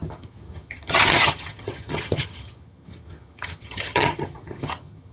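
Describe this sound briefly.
A deck of oracle cards being shuffled and handled by hand over a table: irregular soft card slaps and swishes.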